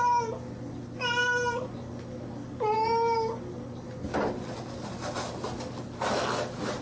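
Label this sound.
cat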